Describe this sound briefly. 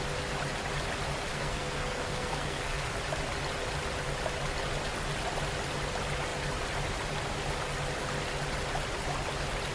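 Steady recorded rain: an even, unbroken hiss of falling rain with no change in level. Faint steady tones sit underneath.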